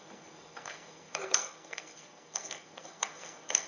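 A handful of small clinks and taps from a thin metal rod and a small bottle of CA glue accelerator being handled and capped, the loudest about one and a half seconds in.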